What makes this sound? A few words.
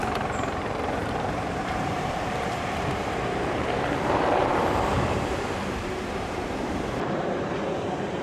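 fire truck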